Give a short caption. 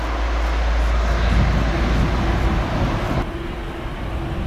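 Twin-engine jet airliners taxiing.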